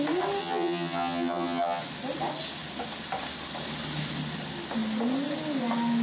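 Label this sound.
frying pan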